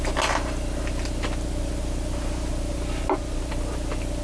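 Knife and fork clicking against a metal bowl while eating, a couple of clicks about half a second in and a sharper one a little past three seconds, over a faint steady hum.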